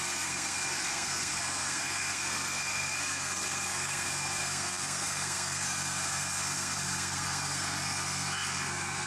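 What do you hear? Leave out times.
Luzhong 1004A tractor's diesel engine running steadily with its wheels on the rollers of a test bench.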